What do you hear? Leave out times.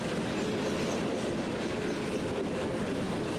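Loaded coal hopper cars of a freight train rolling past.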